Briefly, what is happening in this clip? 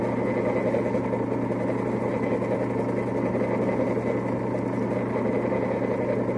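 Electric mochi-making machine running, its motor turning the blade that pounds steamed glutinous rice into a smooth ball of mochi: a steady, unchanging motor hum.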